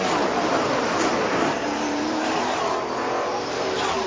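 NASCAR Cup stock cars' V8 engines passing at speed one after another, each engine's note dropping in pitch as it goes by.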